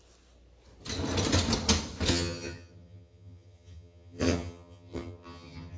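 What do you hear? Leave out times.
Dishes clattering as they are handled.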